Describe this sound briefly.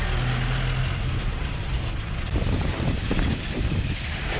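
Engine of an open-top safari canter truck running as it drives along a dirt track.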